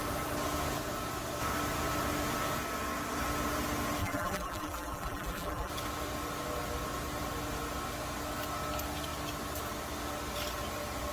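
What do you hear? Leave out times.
Steady hum of mechanical-room machinery, with several steady tones over a low rumble and a few faint clicks.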